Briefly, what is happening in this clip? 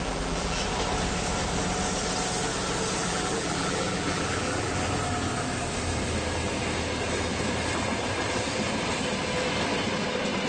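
A TEP70 diesel locomotive passes hauling a passenger train.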